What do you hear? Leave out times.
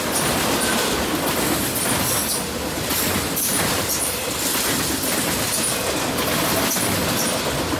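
Autorack freight cars rolling past close by: a steady loud rumble and rattle of steel wheels on rail with frequent clicks, and now and then a faint wheel squeal.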